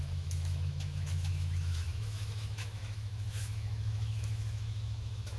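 A low, steady mechanical hum that shifts in pitch about two seconds in, with a few faint clicks.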